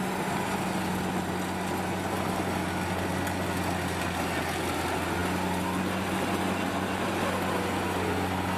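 Kubota DC70 combine harvester running under load while cutting rice. Its four-cylinder V2403 diesel holds a steady drone, with the constant whirring noise of the cutting and threshing gear over it.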